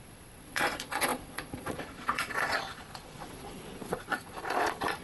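Small metal lock pins clicking and rattling as they are handled and set into a wooden pinning tray, in a string of short, irregular clinks that begins about half a second in.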